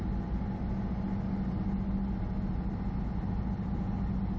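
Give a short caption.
Semi truck's diesel engine droning steadily with road noise, heard from inside the cab while cruising on the highway.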